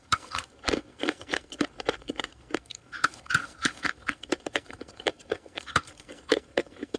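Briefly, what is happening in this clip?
Sticks of school chalk being bitten and chewed right at the microphone: dense, irregular crunching and crackling.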